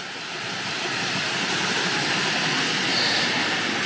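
Creek water rushing over rocky rapids: a steady rush that grows louder about a second in, then holds.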